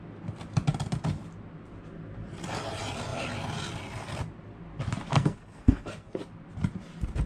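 Hands unsealing a cardboard shipping box: fingernail scratching and clicking at the end of the packing tape, and a rasping peel of tape off the cardboard that lasts about two seconds, starting about two and a half seconds in, then more cardboard handling clicks and knocks.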